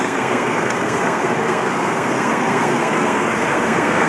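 Steady, even background noise of a large, nearly empty indoor mall concourse, with no distinct events.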